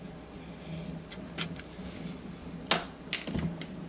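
Small clicks and taps of a plastic model kit and paintbrush being handled on a table: a sharp click about three seconds in, followed by a few lighter taps, over a faint steady hum.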